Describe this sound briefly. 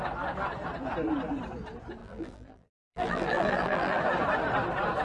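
A group of people laughing and chattering.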